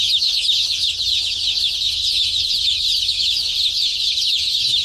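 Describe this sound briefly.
A brooding house full of young native village chicks peeping continuously, hundreds of high chirps overlapping into a steady, dense chorus.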